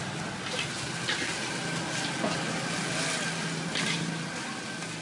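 Hot oil sizzling in a wok of round snacks deep-frying, with three sharp clicks and knocks and a low steady hum underneath.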